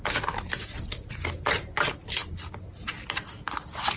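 A deck of tarot cards being shuffled and handled by hand: a run of short, irregular card snaps and rustles, the loudest a little under two seconds in.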